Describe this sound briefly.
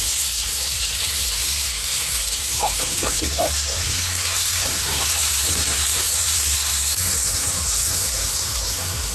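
Sliced onions frying in oil in a steel kadai over a gas burner, a steady sizzle.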